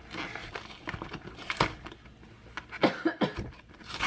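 A cardboard frozen-pizza box being pried and torn open by hand: the cardboard rustles and scrapes, with a few sharp clicks and snaps.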